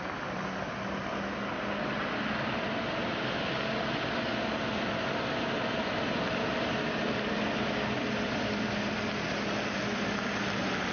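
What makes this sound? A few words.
water truck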